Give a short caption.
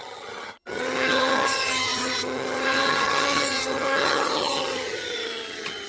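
A power saw cutting wood, its motor pitch dipping and recovering under load.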